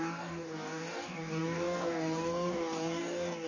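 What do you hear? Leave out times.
Ford F-150 pickup doing a burnout.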